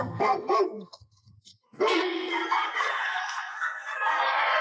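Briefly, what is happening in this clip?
A dog barking, several quick barks in a row.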